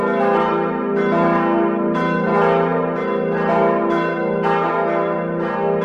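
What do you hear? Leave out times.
Full peal of several church bells all ringing at once, a continuous overlapping jumble of strikes, played on a computer bell-ringing simulator.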